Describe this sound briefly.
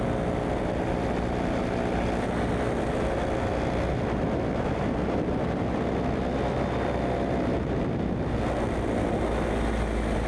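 Paramotor engine and propeller running steadily at cruise.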